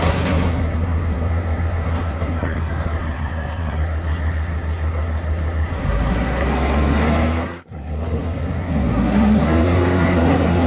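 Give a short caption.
2016 Autocar front-loader garbage truck with an Amrep body, its engine held at raised revs with a thin steady whine.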